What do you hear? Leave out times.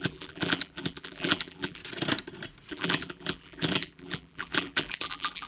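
Universal cam-action wrench ratcheting back and forth on a steel nyloc nut, its steel jaws clicking and rattling over the nut as they slip on each back-stroke.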